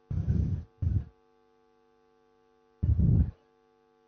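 Steady electrical mains hum with a stack of tones, broken three times by short rustling thumps of microphone handling noise: near the start, about a second in, and about three seconds in.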